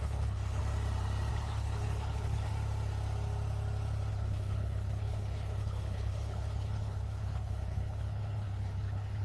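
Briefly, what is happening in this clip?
Triumph Rocket 3R's 2,458 cc inline-three engine idling steadily, a deep, even hum with no revs.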